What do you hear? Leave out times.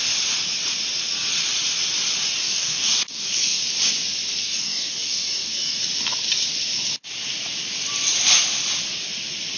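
Hand sickle slicing through tall grass stalks in short, irregular strokes, each a sharp swish or snap, with the rustle and crackle of grass being gathered and pulled.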